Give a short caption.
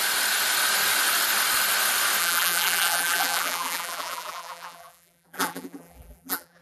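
Cordless reciprocating saw with a carbide-tipped demolition blade cutting through a hardened stainless steel padlock shackle. It makes a loud, steady sawing with a high metallic screech, with the saw in orbital mode so that the blade bounces and chips its teeth.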